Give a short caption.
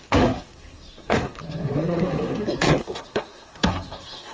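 Doors and the tailgate of a Hyundai Starex van being shut and handled, a series of sharp thunks and clunks.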